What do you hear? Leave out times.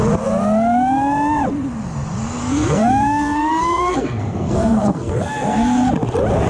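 FPV mini quadcopter's motors and propellers whining.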